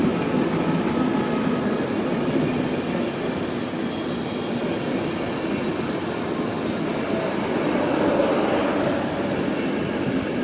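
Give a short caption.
Passenger coaches of a locomotive-hauled train rolling past along a platform: a steady rumble of wheels on rail, with faint high squealing tones and two brief louder swells.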